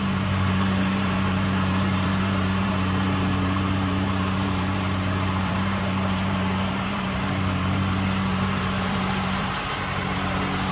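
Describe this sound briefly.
Diesel engine of a long-reach dredging excavator running under load, a steady low hum that drops and shifts several times as the machine works.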